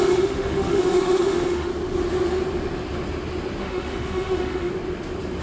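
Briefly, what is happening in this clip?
Moscow metro 81-717/714 ('nomernoy') train heard from inside the car.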